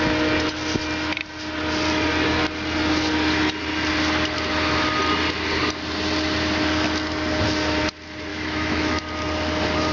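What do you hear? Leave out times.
Bobcat S630 skid-steer loader's diesel engine running steadily, a constant hum.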